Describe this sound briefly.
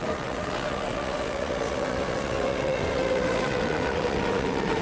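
SMRT C151 metro train running into the station and braking to a stop, its motor whine falling steadily in pitch over the rumble of wheels on rail.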